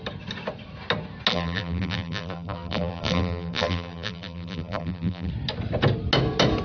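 Hammer blows on the steel steering knuckle at a Suzuki Multicab's tie rod end, knocking upward to jar the ball stud's taper loose. Sharp metallic strikes with a short ring, uneven at first, then a quicker even run of about four a second near the end.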